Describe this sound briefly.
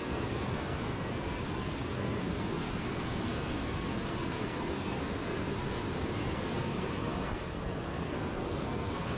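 Steady roar of river whitewater pouring over a low concrete weir.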